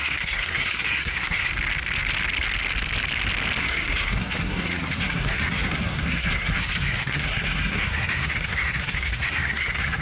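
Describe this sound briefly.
Motorcycle riding along, its engine running steadily under an even rush of wind noise on the bike-mounted microphone.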